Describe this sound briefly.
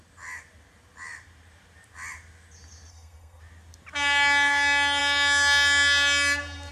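Crows cawing a few times over a low steady rumble.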